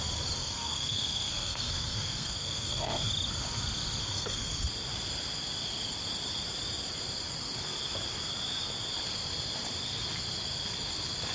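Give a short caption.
Steady, high-pitched chirring of insects.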